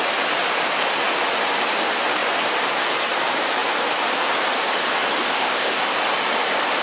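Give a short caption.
Small waterfall cascading over rocks into a stream: a loud, steady rush of falling water.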